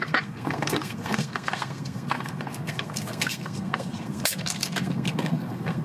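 Ice in a plastic cup crackling and popping in many small irregular clicks after lemon sour concentrate has been poured over it, with a knock near the start as the glass bottle is set down, over a steady low rumble.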